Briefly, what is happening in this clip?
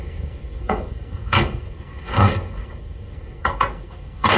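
Kitchen prep sounds on a stainless steel sink counter: a sharp knock.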